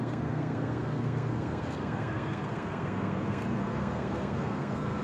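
Steady road-traffic noise with a low engine hum, from vehicles passing close by.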